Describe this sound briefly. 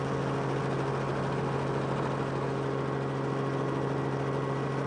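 Helicopter engine and rotor running steadily in flight, heard from inside the cabin: a loud, even drone with a deep hum and several steady tones above it.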